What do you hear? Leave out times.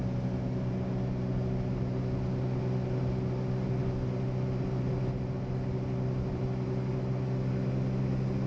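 Jet ski engine running steadily under way on the water, a constant drone holding one pitch.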